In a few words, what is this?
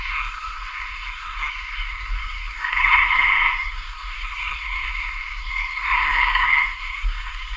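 frog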